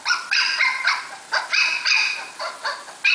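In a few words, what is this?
dog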